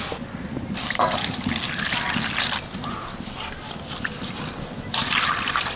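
Water being poured into a kadai (wok), splashing and trickling in two spells: one about a second in, and another near five seconds in, with dripping between.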